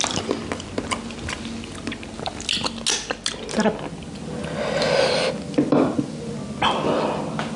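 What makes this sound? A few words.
chewing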